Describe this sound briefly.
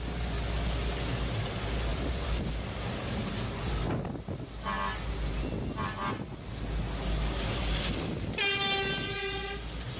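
Steady engine and road noise inside the cab of a moving truck.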